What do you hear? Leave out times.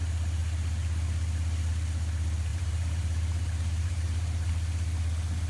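A boat engine running steadily as the boat moves along the river, a low, even drone that does not change.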